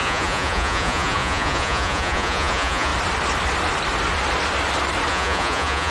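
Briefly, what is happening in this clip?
Steady rainfall: an even hiss of rain with scattered individual drop taps.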